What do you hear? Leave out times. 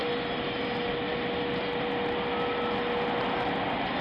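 Automatic car-wash machinery running, heard from inside the car: a loud, steady rushing noise with a constant hum.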